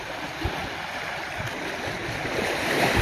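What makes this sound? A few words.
sea waves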